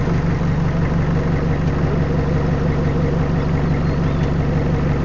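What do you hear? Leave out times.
Safari vehicle's engine running steadily on a game drive.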